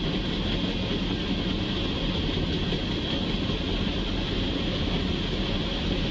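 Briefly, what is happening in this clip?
Tank cars of a freight oil train rolling past steadily: a continuous, even rumble of wheels on rail.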